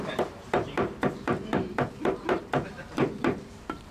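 Cleaver and knife chopping braised meat with green chili on an iron pan, quick even strokes about four a second, with a short pause near the end.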